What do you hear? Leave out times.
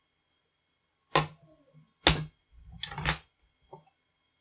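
Metal laptop hard-drive caddy and rail being handled.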